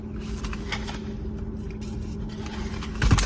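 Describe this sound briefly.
Soft rustling and scraping of takeout food packaging being handled, with scattered small clicks, over a steady low hum in a car's cabin.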